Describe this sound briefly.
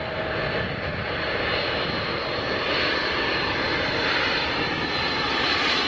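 Boeing 747-400 jet airliner on final approach passing low directly overhead, its four engines running loud with a high whine.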